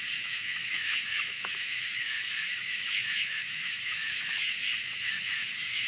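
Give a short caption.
A dense, steady, high-pitched chorus of night insects, unbroken throughout.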